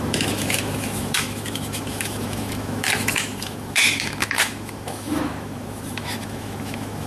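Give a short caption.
Hard plastic parts of a toy airliner being handled and pushed together: scattered sharp clicks, taps and rattles, over a steady low hum.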